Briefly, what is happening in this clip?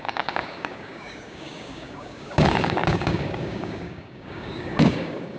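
Aerial firework shells bursting overhead: sharp booms.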